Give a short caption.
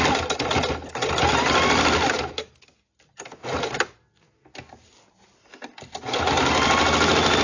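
Electric sewing machine stitching hook-and-loop tape onto fabric in several separate runs. Each run starts with a short rising whine as the motor speeds up.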